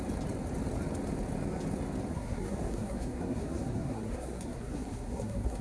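Airbus A320 cabin noise during the landing roll just after touchdown: a loud, steady low rumble.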